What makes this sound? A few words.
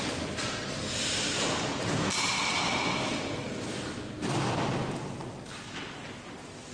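thud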